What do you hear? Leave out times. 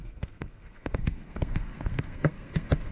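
A dog's claws clicking and paws patting quickly on a concrete path and steps, picked up by a camera strapped to the dog, with low rubbing and bumping from the mount.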